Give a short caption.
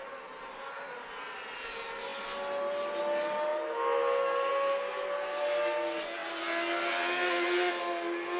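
Racing motorcycle engines at high revs on a circuit.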